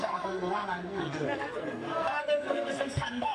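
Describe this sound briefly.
Only speech: a man giving a speech in Bodo into a podium microphone, talking without a break.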